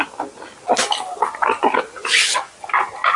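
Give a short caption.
Kitchen clatter while cooking: utensils and dishes knocking and clinking in short, scattered strokes.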